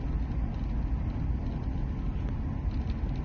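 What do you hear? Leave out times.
Passenger train running at speed, heard from inside the carriage: a steady low rumble.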